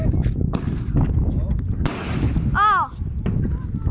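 New Year's fireworks going off around the street: a steady run of cracks and bangs over a low rumble, with a brief hiss about two seconds in. A short voice-like call is heard near three seconds.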